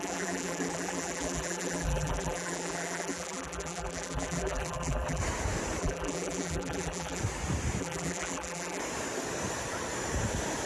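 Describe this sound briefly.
Mountain stream rushing over rocks and rapids in a steady roar of water, with wind buffeting the microphone in gusts now and then.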